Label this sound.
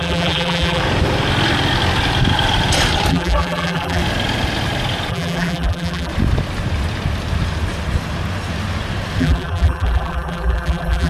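traffic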